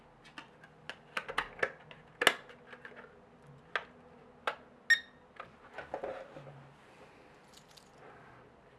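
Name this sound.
quadcopter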